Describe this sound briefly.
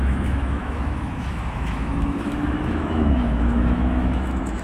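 Steady city street traffic noise with a low rumble from passing motor vehicles.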